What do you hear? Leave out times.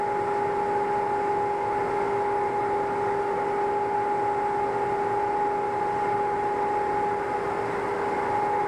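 A machine running with a steady hum at one constant pitch, unchanging throughout.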